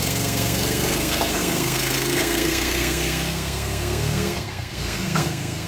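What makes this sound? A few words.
motorcycle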